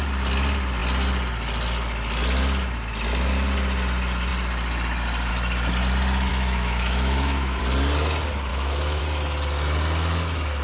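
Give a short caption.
Long-tail boat's exposed inboard engine running.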